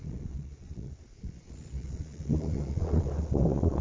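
Wind buffeting the microphone: a low, irregular rumble that grows stronger over the last second and a half.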